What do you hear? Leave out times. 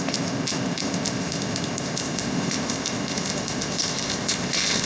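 Crunchy slime packed with fishbowl beads being poked and pressed with a plastic tool: a dense run of small crackling clicks.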